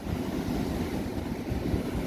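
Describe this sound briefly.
Rough, cyclone-driven sea: heavy surf breaking in a steady rush, with a low rumble of wind on the microphone.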